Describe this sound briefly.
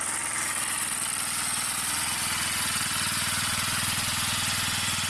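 Minsk X250's air-cooled single-cylinder engine idling steadily. At nearly 700 km of break-in it runs smoother and freer, with a nicer sound.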